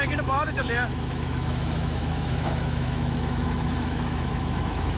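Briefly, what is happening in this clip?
New Holland 5620 tractor's diesel engine running steadily at working speed, powering a tractor-drawn straw reaper, with a constant deep hum.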